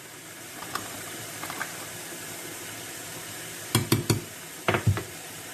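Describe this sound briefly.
Steady hiss of milk heating in a pan on the hob.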